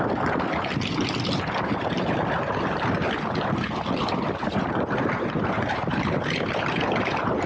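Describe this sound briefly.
KTM 1290 Super Adventure S, a large V-twin adventure motorcycle, running on the road, with its engine and wind rushing over the microphone making a steady, rough noise.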